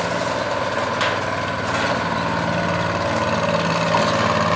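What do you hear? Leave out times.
Bucyrus-Erie 22B cable shovel's engine running steadily while working a clamshell bucket.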